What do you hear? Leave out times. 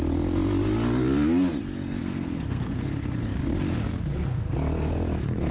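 KTM 450 SX-F four-stroke single-cylinder motocross engine heard from on the bike, revving up and falling back again and again as the rider works the throttle and gears around the track.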